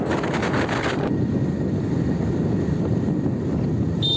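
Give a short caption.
Motorcycle on the move: engine running under a steady rush of wind on the microphone.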